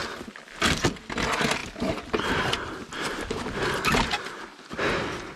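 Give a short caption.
Yamaha YZ250 two-stroke dirt bike engine revving hard.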